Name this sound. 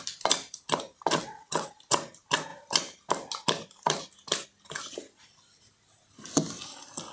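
spoon in pot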